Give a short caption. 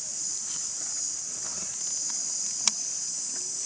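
Steady, high-pitched insect chorus chirring continuously in the forest.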